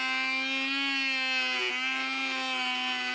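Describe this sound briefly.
Table-mounted router spinning a molding bit, a steady high whine as a wooden strip is fed through the cut.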